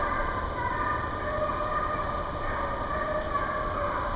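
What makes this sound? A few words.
hound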